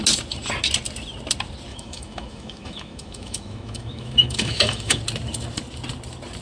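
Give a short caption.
Light, irregular clicks and taps of two dogs' claws on a concrete porch and doormats as the dogs shuffle about, with a few sharper clicks.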